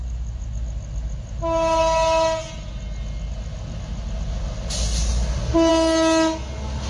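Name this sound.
train horn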